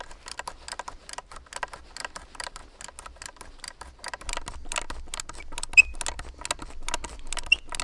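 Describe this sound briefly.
Hand-turned Lewis auger bit boring into a wooden pole, a dense, rapid crackle of the bit cutting through the wood fibres.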